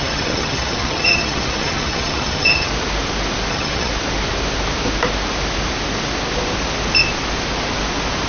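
Short high beeps from an Android car stereo head unit's touchscreen as icons are tapped: three beeps, about a second in, about two and a half seconds in and near the end. A faint click falls midway, over a low steady hiss.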